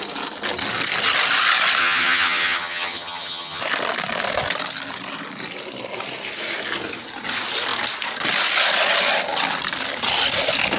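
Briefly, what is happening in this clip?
A Hot Wheels Jack Hammer die-cast car rolling down a gravity race track, its small wheels making a rushing, rattling noise that swells and eases as it runs over different sections, with a couple of sharp knocks.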